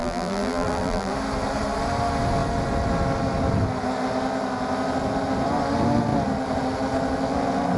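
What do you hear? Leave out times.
MJX Bugs 3 quadcopter's brushless motors and propellers whining in flight, heard from the camera on board; the pitch shifts up and down as the throttle changes, with a low rumble underneath.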